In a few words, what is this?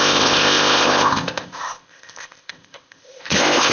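power tool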